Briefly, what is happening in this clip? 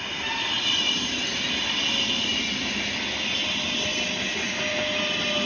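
Double-deck electric passenger train passing close by.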